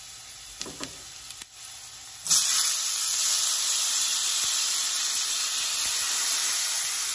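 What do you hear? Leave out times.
Garlic frying gently in oil in a stainless steel pan, with a spatula scraping and stirring.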